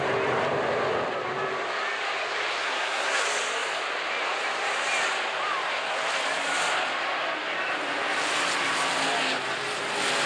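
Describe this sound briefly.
A field of IMCA Modified dirt-track race cars with V8 engines running hard around the track. Their engines rise and fall in pitch as the cars pass one after another, and the sound is loud and continuous.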